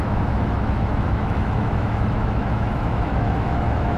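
An engine running steadily, a constant low rumble with no change in speed.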